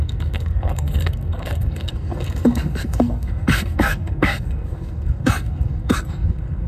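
A person gulping water from a plastic bottle: a run of short, sharp swallowing clicks that come louder and closer together from about three seconds in. A steady low rumble runs underneath.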